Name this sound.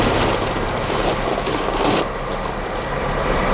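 truck engine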